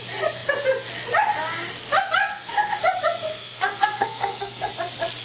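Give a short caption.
A person laughing and squealing at a high pitch while being tickled, in quick short bursts that slide up and down in pitch.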